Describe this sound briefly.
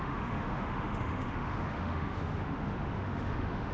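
Busy main-road traffic: a steady rush of cars and heavier vehicles passing.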